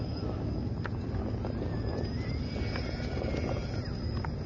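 RC rock crawler with a Holmes Revolver 540 1400kv brushless motor and shaft-driven AR60 axles climbing rock at crawling speed: a faint motor and drivetrain whine that rises and falls with the throttle, over tyres scrabbling on the rock. A few sharp clicks come from parts knocking against the rock.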